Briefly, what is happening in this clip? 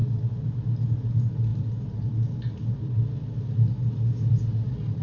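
A steady low rumble with a few faint clicks over it.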